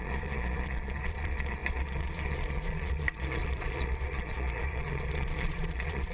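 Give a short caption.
Side-by-side UTV's engine running under way, its note rising and falling with the throttle.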